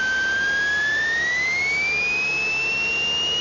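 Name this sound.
light aircraft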